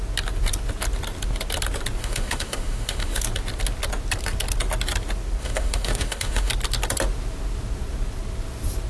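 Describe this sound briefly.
Typing on a computer keyboard: irregular keystrokes, some in quick runs and some single, over a steady low hum.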